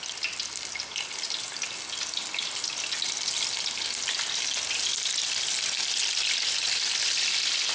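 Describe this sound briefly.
Breaded chicken strips deep-frying in 375-degree oil in a turkey-fryer pot: a crackling sizzle.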